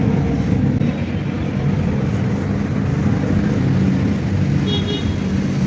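Steady low hum of passing road traffic and engines, with a short high-pitched vehicle horn beep about four and a half seconds in.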